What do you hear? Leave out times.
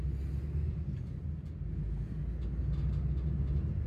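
Steady low rumble of a car's engine and tyres on the road, heard from inside the moving car, with occasional small knocks.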